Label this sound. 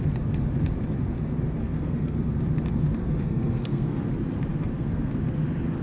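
car interior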